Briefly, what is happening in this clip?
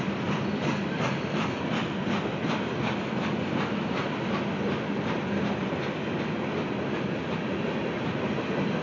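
Loaded coal hopper cars of a slow freight train rolling past: a steady rumble with repeated clacking of wheels over the rail joints.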